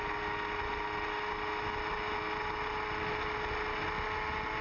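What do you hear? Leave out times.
Sport motorcycle engine heard from a camera mounted on the bike at speed.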